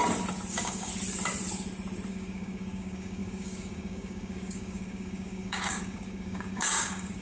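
Aluminium pressure cooker lid clunking as it is closed and locked, then two sharp metal clicks near the end as the whistle weight is set on the vent pipe, over a steady low hum.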